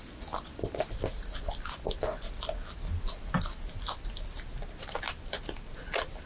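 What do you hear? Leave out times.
Close-miked chewing and biting of a Krispy Kreme original glazed doughnut topped with whipped cream: a steady, irregular run of small mouth clicks and smacks, with a few louder bites.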